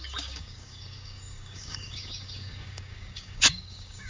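Small birds singing, many short chirps and trills overlapping, over a low steady rumble; a single sharp click about three and a half seconds in.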